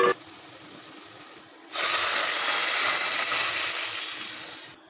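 Water poured from a jug into a hot aluminium pot of fried onions and oil: a loud steady gush and hiss begins about two seconds in and stops sharply near the end. Before it, a fainter steady hiss of the onions frying, and a short chime at the very start.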